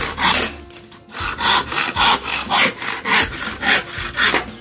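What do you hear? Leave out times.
Hand saw with freshly filed teeth cutting through a small wooden batten.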